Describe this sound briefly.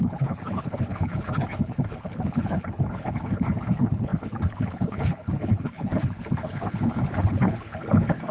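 Lake water lapping and splashing against a kayak's hull and the action camera mounted just above the waterline, with wind on the microphone.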